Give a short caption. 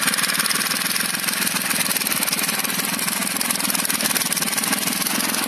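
Nuffield 3/42 tractor's three-cylinder diesel engine idling steadily. It is running too rich and hunting a little, the owner says for want of a vacuum adjustment on the injector pump.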